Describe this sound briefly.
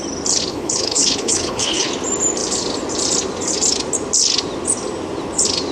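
Long-tailed tits calling: a steady stream of short, thin, high-pitched calls in quick succession, over a steady low background hiss.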